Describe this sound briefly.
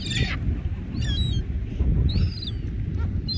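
Gulls calling.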